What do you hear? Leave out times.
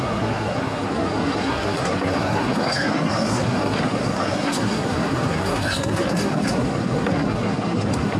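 A 2008 Komatsu PC200LC-8 excavator's 6.7-litre six-cylinder turbo diesel runs steadily.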